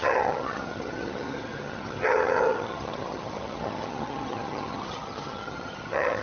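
A dog barking in short single barks spaced irregularly, a few seconds apart.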